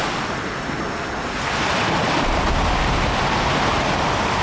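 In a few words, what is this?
surf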